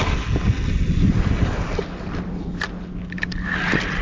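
Small boat's motor humming low with wind noise on the microphone, a sharp knock just after the start and a click near three seconds in.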